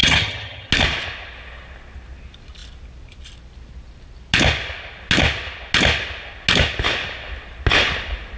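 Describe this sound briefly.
Shotgun fired in fast strings during a practical-shooting stage.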